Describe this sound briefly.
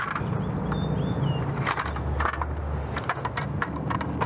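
Wind rumbling on the microphone, with a scatter of short clicks and clacks as the awning's roller-tube end cap and arm are handled before the spring is wound.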